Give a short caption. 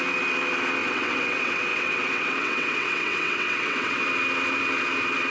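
Small electric chainsaw running at full speed, its chain cutting straight down into a small log, with a steady high whine.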